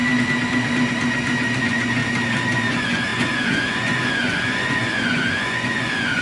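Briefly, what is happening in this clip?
Anycubic Kossel delta 3D printer printing.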